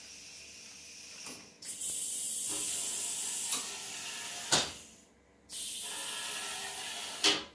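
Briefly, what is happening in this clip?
Homemade pneumatic can filler running through two fill cycles.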